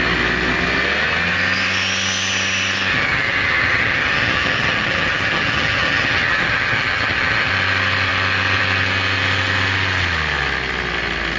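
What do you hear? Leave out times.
Motors and propellers of a radio-controlled aircraft, heard from its onboard camera, running steadily and changing speed with the throttle.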